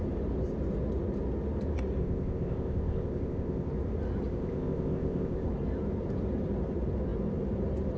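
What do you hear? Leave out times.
Steady low drone of an Airbus A321neo's engines and airflow heard from a cabin window seat over the wing as the jet taxis, with a faint thin engine whine and a few light clicks.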